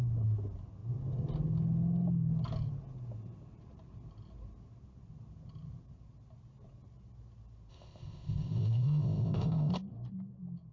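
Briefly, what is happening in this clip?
Car engine heard from inside the cabin, speeding up and easing off several times, its pitch rising and falling in repeated swells. A few sharp clicks sound between the swells.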